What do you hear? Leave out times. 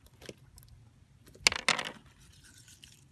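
Sea urchin being cleaned by hand on a deck: its spines scraping and knocking against the surface in a string of short scrapes and knocks.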